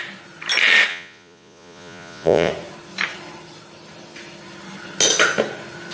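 Kitchen utensils clinking and knocking against a stainless steel pot as ground spices are added to raw mutton: a short rustle about a second in, a heavier knock about two and a half seconds in, and a quick run of clinks near the end.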